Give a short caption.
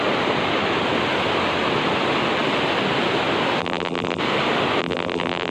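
Water pouring over a small concrete weir.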